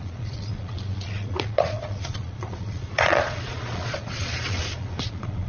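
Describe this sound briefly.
Light handling sounds of ping-pong-ball fishing floats and fishing line on a hard table: small clicks and rustles.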